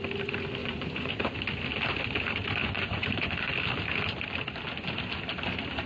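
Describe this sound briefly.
Automatic car wash water spray pelting the car's windshield and body, heard from inside the car.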